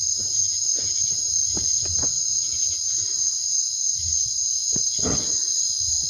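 Night insect chorus: a steady, high-pitched trill from crickets or similar insects that does not let up. A faint low rumble lies underneath, with a short dull thump about four and a half seconds in.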